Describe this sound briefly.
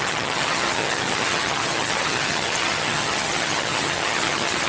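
Steady rain falling, an even, unbroken hiss with no distinct drops or pauses.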